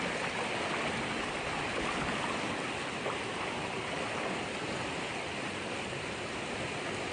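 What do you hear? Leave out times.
Shallow, rocky stream running steadily over stones and small riffles: an even, constant rush of water.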